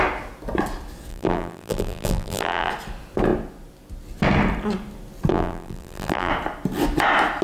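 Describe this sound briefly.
Kitchen knife cutting a crisp peeled jicama into slices on a wooden cutting board: short crunching cuts, each ending in a knock of the blade on the board.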